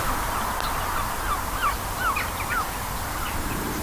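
A single faint click a little under a second in, the putter striking the golf ball, then a bird giving a quick run of short, falling chirps, over low wind rumble on the microphone.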